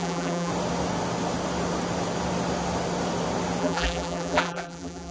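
Concept2 BikeErg's air-resistance fan flywheel whooshing steadily under hard pedalling, then dying away about four and a half seconds in as the pedalling stops. Two clicks come as the whoosh fades.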